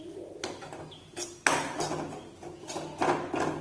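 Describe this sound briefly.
Steel spoon stirring and scraping a thick chili-powder and roasted-coconut masala around a metal kadai.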